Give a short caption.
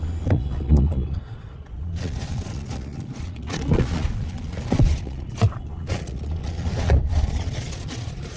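Plastic seat covers rustling and crinkling while a car's front seat is handled and moved forward, with several knocks and clunks from the seat and cabin trim.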